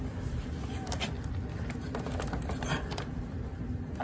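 Scattered light clicks and taps of a plastic grille being worked by hand into a Camaro's front bumper cover.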